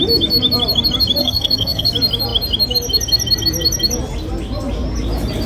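A caged songbird singing a fast run of short repeated chirps, about five a second. About two and a half seconds in it switches to a higher note, and it stops a little after three and a half seconds in.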